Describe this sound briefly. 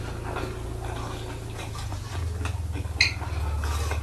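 Close-miked eating sounds: chewing with the mouth full, and fingers pressing and gathering rice on a ceramic plate.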